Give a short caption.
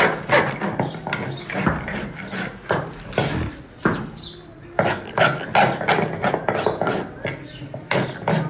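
Farrier's hammer tapping on a horseshoe and its nails at a horse's hoof.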